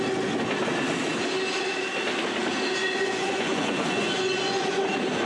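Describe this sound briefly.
Double-stack intermodal well cars rolling past at close range: a loud, steady rumble of steel wheels on rail, with thin squealing tones from the wheels coming and going.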